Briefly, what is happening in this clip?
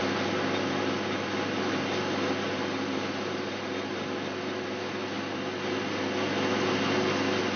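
Boxford metalworking lathe running with a steady hum, its chuck spinning a brake caliper guide pin while emery cloth is held against the pin to polish off hardened grease.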